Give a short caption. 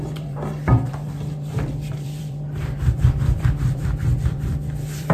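A long wooden rolling pin (oklava) rolling and rubbing back and forth on a thin sheet of floured dough on a tabletop, with a few sharp knocks. This is the sound of yufka being rolled out by hand for börek.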